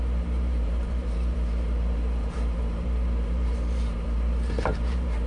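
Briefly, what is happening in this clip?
A steady low hum runs throughout.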